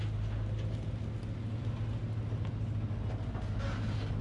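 Truck engine idling steadily, with a few faint knocks of acacia logs being stacked on the truck bed.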